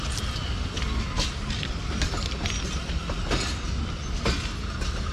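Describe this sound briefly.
Passenger coaches of a departing Pakistan Railways express train rolling past. A steady rumble of wheels on track, with many sharp clicks as the wheels cross rail joints.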